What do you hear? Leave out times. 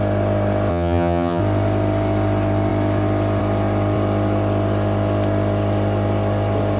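Motorboat engine running steadily under way, an even, loud drone with a strong low hum whose pitch does not change.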